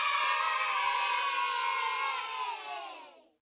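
A crowd of voices cheering in one long, held shout that drifts slightly down in pitch and fades out a little past three seconds.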